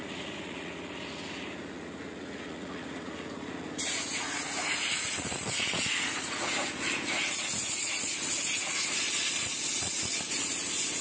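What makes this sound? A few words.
pressure hose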